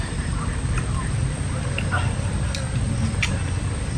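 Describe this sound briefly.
Cooked shrimp shells cracking and snapping as they are peeled by hand.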